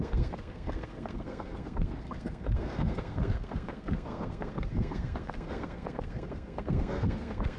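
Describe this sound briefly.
Footsteps of a group of runners jogging on a tarmac path, heard from among them as a steady patter of irregular footfalls.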